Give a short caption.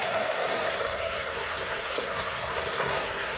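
Shallow stream running over rocks, a steady rushing wash of water.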